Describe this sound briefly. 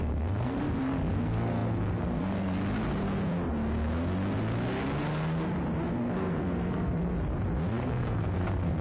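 Banger racing car's engine heard from inside the car, running loud and revving hard, its pitch rising and falling over and over.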